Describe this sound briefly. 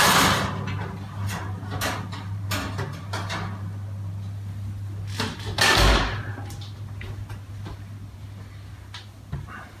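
An oven door being opened and a glass baking dish being handled on the oven rack: a series of clicks, knocks and scrapes over a steady low hum.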